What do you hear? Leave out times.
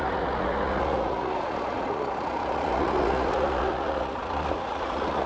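Hidromek HMK 102B backhoe loader's diesel engine running steadily as the front loader bucket tips out soil and stones.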